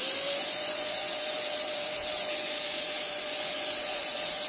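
Electric ducted fan on a thrust test stand, spooling up to full throttle and then holding a steady high whine over rushing air from about half a second in. It is blowing through a 54 mm nozzle outlet during a static thrust test.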